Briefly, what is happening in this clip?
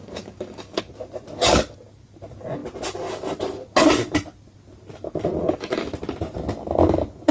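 A cardboard toy box and its inner packaging being handled and opened: irregular rustling, scraping and tapping.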